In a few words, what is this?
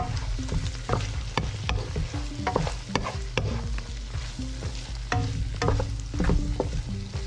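stir-frying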